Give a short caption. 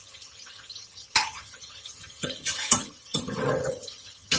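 Slotted steel spoon knocking and scraping against a steel pot while fried okra is lifted out of hot oil: several sharp metal clinks over a steady sizzle of the frying oil.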